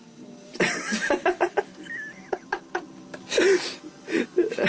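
People laughing in short, breathy bursts and snickers.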